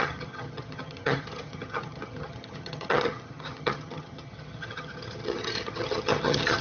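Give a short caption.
Cardboard packaging of a Rode VideoMic Pro being handled and opened.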